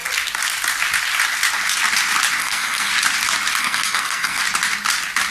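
An audience applauding steadily, welcoming a speaker to the stage; the clapping fades out just after the end.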